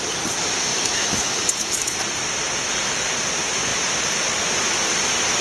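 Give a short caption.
Steady rushing water of a waterfall and creek, with a few light knocks scattered through.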